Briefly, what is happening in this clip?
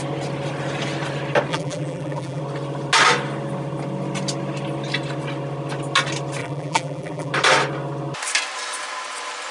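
Workshop handling sounds: a steady hum with a few sharp clicks.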